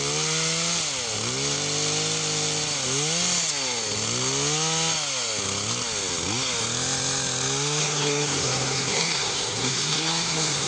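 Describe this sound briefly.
Husqvarna 236 two-stroke chainsaw cutting through branches, the engine's pitch dipping and climbing back over and over.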